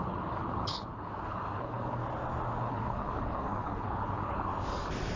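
Freeway traffic passing close by: a steady rush of tyre and engine noise, with a brief sharper hiss about a second in and again near the end.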